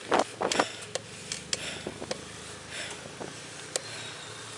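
Riding noise of a folding bicycle picked up by a handlebar camera: a steady hum of road and traffic, with a few loud knocks and rattles about half a second in and scattered lighter clicks after.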